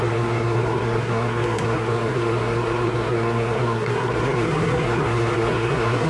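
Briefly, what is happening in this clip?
A steady low hum, as of a machine running in the room.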